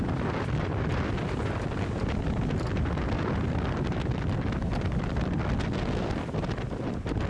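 Wind buffeting the microphone in a steady, loud rush aboard a sailboat under way, with water washing past underneath.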